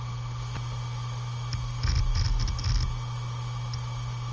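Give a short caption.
Malfunctioning hard disk drive.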